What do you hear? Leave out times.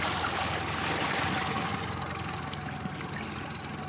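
A 115 hp outboard motor running steadily.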